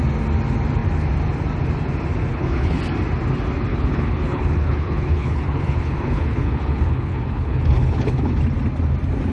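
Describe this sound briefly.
A vehicle's engine and road noise heard from inside the cabin while driving. The sound is steady, with the engine note drifting slowly up and down.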